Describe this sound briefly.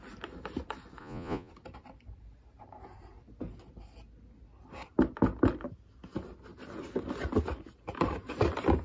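Cardboard packaging being opened and handled, scraping and rustling, with a few sharp knocks as a hard-shell instrument case is lifted out of the box and turned over.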